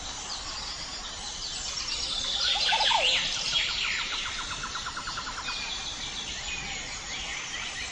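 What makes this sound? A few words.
bird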